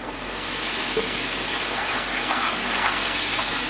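Water poured into a hot pan of tomato-purée gravy, hissing and sizzling as it turns to steam. The hiss swells about half a second in and then holds steady.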